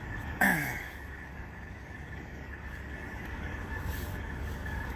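Steady low rumble of semi trucks idling around a truck stop lot, with a faint steady whine over it. About half a second in, a brief loud sound falls in pitch.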